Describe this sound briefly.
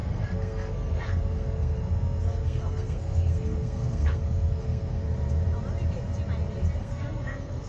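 Inside a moving tour bus: the steady low rumble of the engine and road.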